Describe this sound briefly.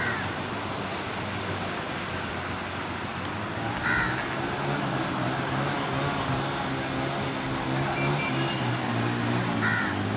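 Motor vehicles driving through shallow floodwater on a road, engines running and tyres splashing through the water.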